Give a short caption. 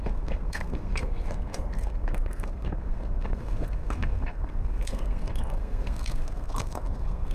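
Close-up chewing and biting of crispy breaded fried chicken strips: many sharp crunches and wet chewing.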